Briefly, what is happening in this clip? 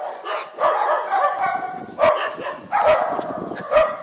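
Small pinscher dog barking and yipping over and over, in strings of rapid calls broken by short pauses.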